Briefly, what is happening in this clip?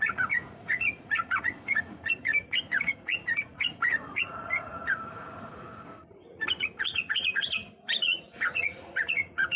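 Yellow-vented bulbul (trucukan) giving its rapid chattering 'riwik' call.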